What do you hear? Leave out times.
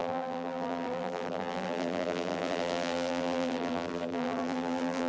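Several Super 1600 rallycross cars racing at once, their 1.6-litre engines revving hard. The overlapping engine notes rise and fall as the cars work through the corners.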